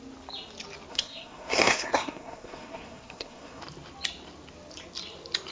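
Close-up wet chewing and lip smacking of fufu and bitter leaf soup eaten by hand. Scattered short smacks, with one louder, longer wet mouth sound about one and a half seconds in.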